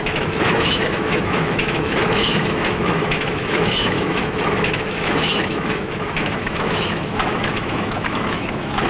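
Bookbinding machine clattering steadily as it glues gauze to the spines of books, with a regular beat about every second and a half over a steady hum.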